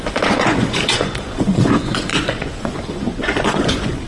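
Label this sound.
footsteps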